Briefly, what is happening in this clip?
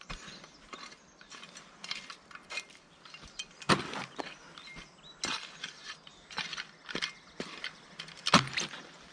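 Irregular scraping and knocking of dirt and gravel being scraped and dumped over spread-out campfire coals to smother the fire.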